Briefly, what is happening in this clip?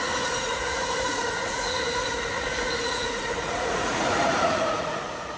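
Amtrak Acela Express high-speed trainset passing close by at speed: a loud rush of wheel and rail noise with several high whining tones.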